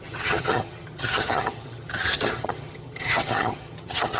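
Kitchen knife slicing a green bell pepper into strips on a wooden cutting board: groups of quick cutting strokes landing on the board about once a second.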